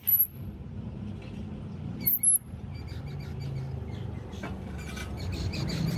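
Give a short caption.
Baby squirrels squeaking: four very high, short squeaks stand out as the loudest sounds, with quicker, fainter chittering clicks in between.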